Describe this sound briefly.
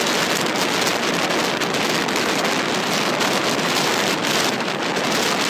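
Steady wind rushing over the microphone of a camera carried in a moving vehicle, mixed with road noise.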